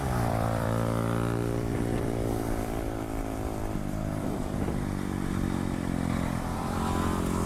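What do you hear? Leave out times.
KTM Duke 390 engine and exhaust pulling under way.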